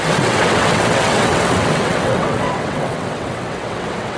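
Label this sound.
ocean waves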